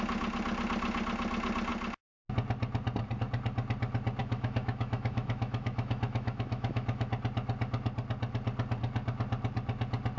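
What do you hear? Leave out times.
Boat's multi-cylinder diesel engine idling steadily, freshly started after winter layup.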